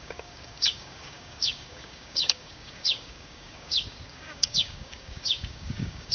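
A bird calling over and over: short, high, downward-slurred notes, roughly one every three-quarters of a second.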